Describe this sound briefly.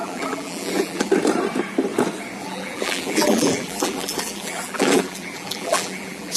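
Compressed air hissing as it is fed through a hose and spark-plug-hole adapter into an engine cylinder for a head gasket leak test, after a few light clicks of handling the fitting.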